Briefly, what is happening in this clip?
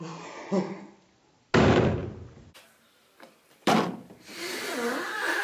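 Plastic water bottle landing on a hard surface: several separate short knocks and thuds.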